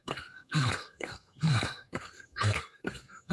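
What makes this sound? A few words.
exercise breathing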